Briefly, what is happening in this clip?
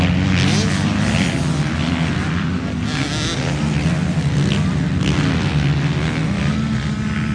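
Motocross bikes' engines running round a sand track, revving up and down as the riders accelerate and back off.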